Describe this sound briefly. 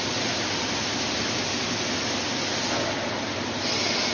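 U-shaped drinking straw carton packing machine and the straw machinery around it running: a steady mechanical din.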